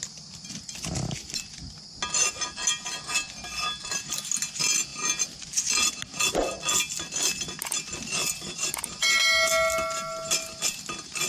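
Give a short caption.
Machete chopping and hacking at spiny salak palm stems: many sharp, irregular cuts and clinks, over a steady high-pitched background drone.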